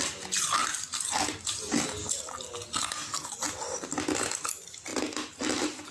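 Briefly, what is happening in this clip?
A person biting into and chewing a block of ice.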